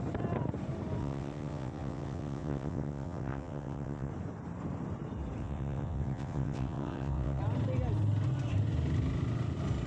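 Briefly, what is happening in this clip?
Motorcycle engine running under a rush of wind on the microphone while riding at about 50 km/h.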